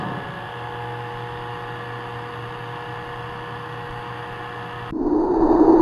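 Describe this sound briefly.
Steady electrical hum of VHS tape playback on a TV.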